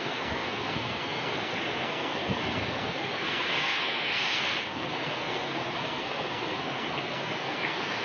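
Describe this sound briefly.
Very heavy rain falling steadily, a dense unbroken hiss of water.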